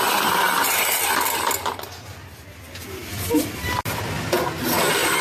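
Plastic pull-back toy car's wind-up gear motor whirring as the car runs across a stone-chip floor, fading in the middle and picking up again near the end. A sharp click comes about four seconds in.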